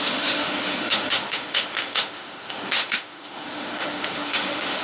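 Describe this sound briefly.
A hand patting and pressing cooked lentil paste flat on a steel plate: irregular sharp taps and clicks of fingers and plate, some in quick runs, over a faint steady hum.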